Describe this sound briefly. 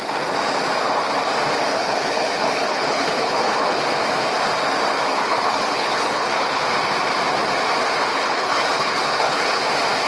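Freefall wind rushing over a skydiver's helmet-camera microphone.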